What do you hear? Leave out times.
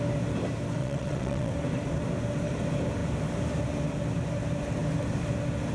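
Former JNR express-type electric train running at a steady speed, heard from behind the driver's cab: a steady hum with two held pitches over the rumble of wheels on the rails.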